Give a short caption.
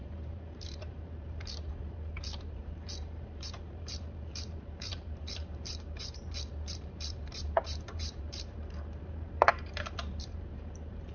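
Hand ratchet clicking as a spark plug is turned with a long extension.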